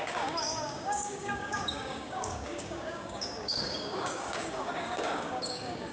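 Basketball court sounds in a gym: short, high sneaker squeaks on the hardwood floor scattered throughout, a few sharp knocks of the ball, and voices from the court.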